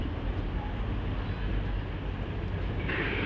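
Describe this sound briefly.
Steam-hauled train of Travelling Post Office coaches pulling away, its exhaust and rolling rumble fading as it draws off.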